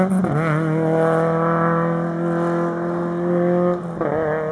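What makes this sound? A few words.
rally car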